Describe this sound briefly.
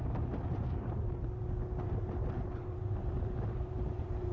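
Porsche sports car driving at a steady pace, recorded on a car-mounted camera.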